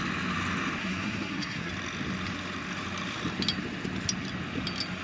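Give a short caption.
Kubota M6040SU tractor's four-cylinder diesel engine running steadily under load as it tows a trailer of rice sacks through mud.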